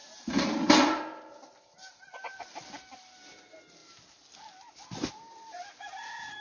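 A rooster crowing, with a loud call about half a second in and a long held crow near the end, and other chicken calls between. A short knock comes about four and a half seconds in.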